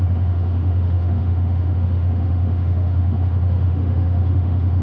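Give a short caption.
Kenmore 80 Series direct-drive top-loading washing machine spinning, motor and tub making a steady low hum.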